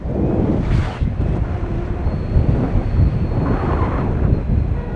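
Wind buffeting a GoPro's microphone on a tandem paraglider in flight: a loud, low, fluttering rumble with a sharper gust about a second in.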